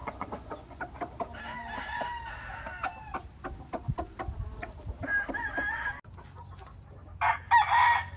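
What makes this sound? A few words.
rooster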